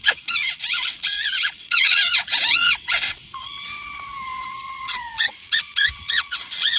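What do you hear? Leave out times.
Young tabby kittens mewing.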